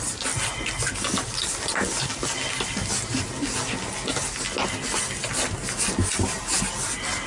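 Litter of 15-day-old Saint Bernard puppies suckling at their mother, with scattered soft smacking clicks and two sharper ones about one and a half and four and a half seconds in.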